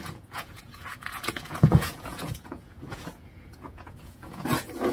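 Plastic-sleeved paper pattern packets being leafed through and pulled from a cardboard box: irregular rustling and crinkling, with a dull thump about two seconds in.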